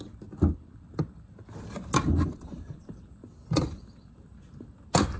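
Chevy Impala's plastic lower dash trim panel being pried off with a plastic trim tool: a string of sharp plastic clicks and snaps as its retaining tabs pop loose, the loudest one near the end.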